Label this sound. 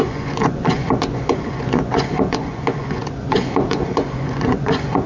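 oil pump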